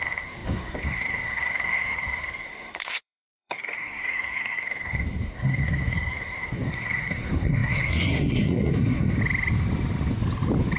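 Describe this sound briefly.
A chorus of American bullfrogs calling at a lake.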